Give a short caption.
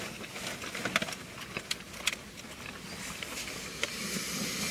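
Close-up eating sounds of people chewing burgers: wet chewing with scattered small mouth clicks and smacks over a faint hiss.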